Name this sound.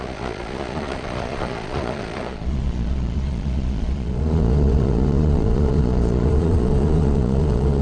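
car interior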